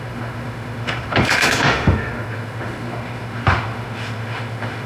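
Stud welder zapping pull studs onto a car's steel door panel: a quick run of four or five sharp clicks about one and a half seconds in, then single clicks later on, over a steady low hum.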